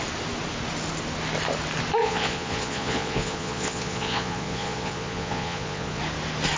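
Soft cloth rustling as a rag doll is moved over a baby's chest and clothes on a quilted bedspread, in a string of scratchy bursts that stop about four and a half seconds in. There is one short baby coo about one and a half seconds in, and a last brief rustle near the end.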